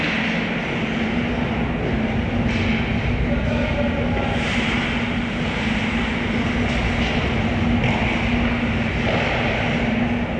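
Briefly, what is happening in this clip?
Steady rumbling ambience of an indoor ice rink during a hockey game, with a constant low hum running under it and a hissy scraping that swells now and then, as from skates on the ice.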